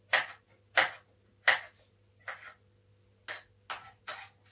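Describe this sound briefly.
Kitchen knife cutting tomato on a cutting board.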